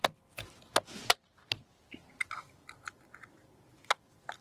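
A series of sharp clicks and knocks, irregularly spaced with a cluster in the first second and a half, as a wheel centre cap is handled and pressed into the centre bore of an AMG alloy wheel.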